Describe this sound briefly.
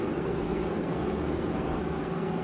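Osaka Metro 66 series subway train at an underground platform, giving a steady electrical hum over running noise.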